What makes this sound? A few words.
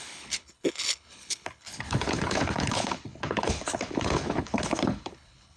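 paper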